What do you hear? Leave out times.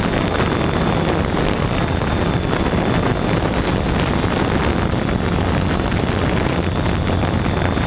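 Multicopter drone's electric motors and propellers whirring steadily, heard from the drone's own camera, as it comes down low over the grass.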